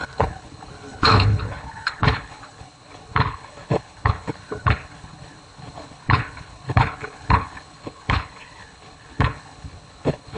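Basketball bouncing on a concrete court: about a dozen sharp, separate bounces at uneven intervals.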